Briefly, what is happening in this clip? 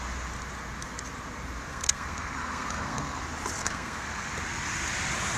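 A car passing on the road, its tyre and engine noise swelling to a peak and fading away, with a few light clicks from handling a phone and its cardboard box.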